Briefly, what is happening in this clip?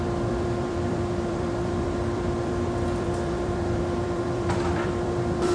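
Stationary woodworking machines running with a steady motor drone.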